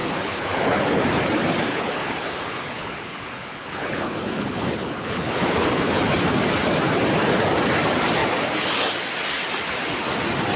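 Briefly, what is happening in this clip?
Mediterranean sea waves breaking over a flat rock ledge and washing back, in surges.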